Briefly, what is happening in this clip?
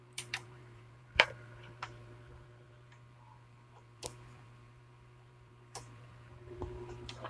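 Sparse, irregular light clicks and taps from tools being handled against a TV's circuit board.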